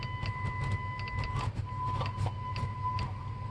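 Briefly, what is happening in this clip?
An electric RC rock crawler's motor and drivetrain gears whining in short on-and-off runs as it is throttled over rocks.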